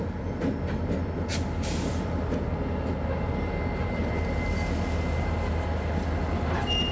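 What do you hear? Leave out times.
A consist of EMD GP-series diesel locomotives rolling past, their engines running with a steady heavy low drone.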